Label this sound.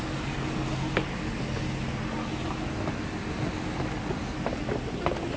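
car engine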